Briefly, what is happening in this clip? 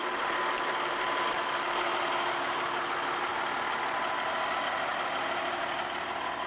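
Caterpillar 3406B diesel in a semi truck idling steadily.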